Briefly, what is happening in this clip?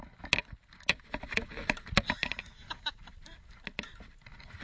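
Riding noise of a Scott Genius 740 full-suspension mountain bike on a rough dirt trail: constant irregular rattling and clacking from the bike over bumps and roots, over a low rumble of tyres and wind.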